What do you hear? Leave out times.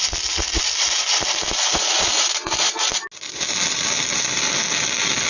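Stick (SMAW) welding arc burning a 1/8-inch E6011 electrode at 80 amps, making a steady crackling hiss as the first (root) pass is laid with a whip-and-pause motion.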